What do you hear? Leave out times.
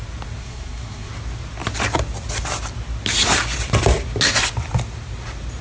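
Cardboard shipping box being handled and its flaps opened by hand.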